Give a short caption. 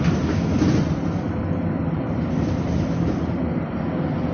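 A city bus heard from inside while it drives: a steady run of engine and road noise with scattered rattles and knocks from the cabin.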